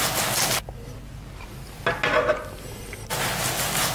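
A knife and fork cutting food on a plate, with the cutlery scraping against the plate in two bursts of about a second each, at the start and about three seconds in, and a few light clicks of metal on the plate in between.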